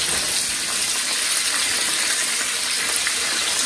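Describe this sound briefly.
Venison steaks sizzling in hot oil in a frying pan: a steady frying hiss.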